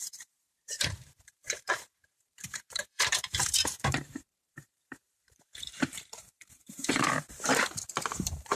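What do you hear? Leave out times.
Steel clutch pedal bracket and hand tools clinking and rattling as the bracket is worked loose and pulled out of a car's footwell.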